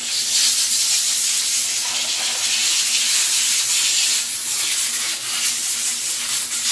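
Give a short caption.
Steam cleaner jetting steam onto an ice machine's metal evaporator grid for sanitising.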